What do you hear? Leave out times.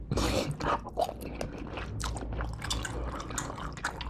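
Biting and chewing pepperoni cheese pizza close to the microphone.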